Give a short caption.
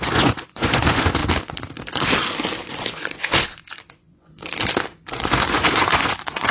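Shiny plastic candy packets crinkling as fingers squeeze and rub them, in irregular bursts with short pauses between.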